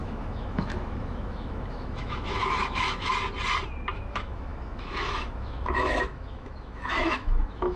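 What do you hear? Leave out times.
Wooden beehive boxes scraping and rubbing against wood as they are handled, in a string of short scraping strokes.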